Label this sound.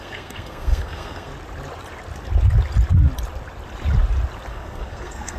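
duck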